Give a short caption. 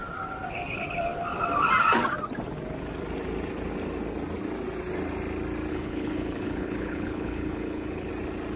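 Go-kart engine running at speed.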